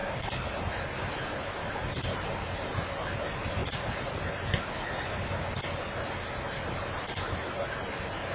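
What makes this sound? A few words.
computer mouse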